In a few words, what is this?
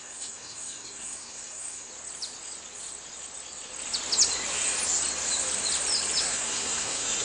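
insects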